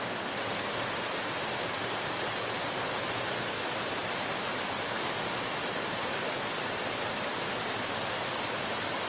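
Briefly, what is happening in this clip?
Mountain creek rushing and splashing over boulders in small cascades, a steady unbroken noise.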